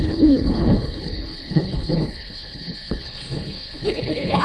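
Owl-like hooting, a series of short hoots, over a steady high chirring in the background, with a rising wail coming in near the end.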